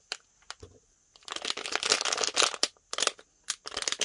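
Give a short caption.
Plastic and foil packaging of an iBloom squishy blind bag crinkling and tearing as it is opened by hand, in separate bursts of rustling with short pauses between.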